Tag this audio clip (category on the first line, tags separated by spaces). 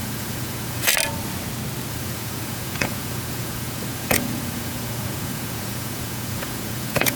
Sound effects > Other mechanisms, engines, machines
Gun Pistol Firearm Weapon